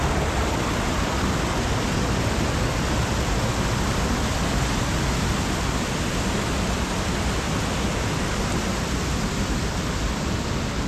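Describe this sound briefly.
Steady rush of flowing water.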